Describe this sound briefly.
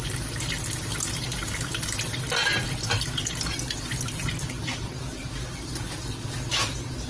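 Kitchen sounds at a stove.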